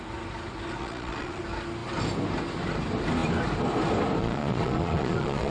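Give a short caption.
MaK 240B diesel locomotive running with a steady engine note as it draws near.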